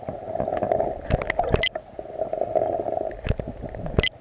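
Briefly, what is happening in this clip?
Muffled water sound recorded underwater just below the surface: irregular surges of sloshing and gurgling, with scattered sharp clicks and knocks.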